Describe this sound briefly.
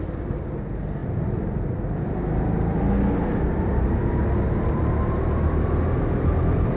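Go-kart engine heard on board under way, its pitch climbing and dropping in long sweeps as the throttle opens and lifts through the laps, over a steady rumble of wind and tyres.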